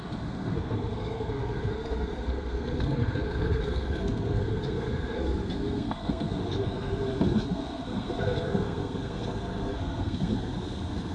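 A train running along the line: a steady low rumble with a few light clicks scattered through it.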